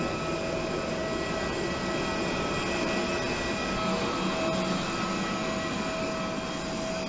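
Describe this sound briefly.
Airliner turbine running on the apron: a steady high-pitched whine made of several fixed tones over a broad rushing hiss.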